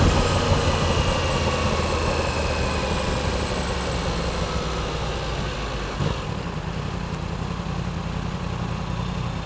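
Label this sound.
motorcycle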